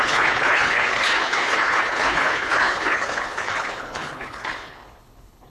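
Audience applauding with dense hand-clapping that thins out and dies away about five seconds in.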